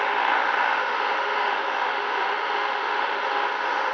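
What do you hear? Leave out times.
Window air conditioner running with its compressor and fan on.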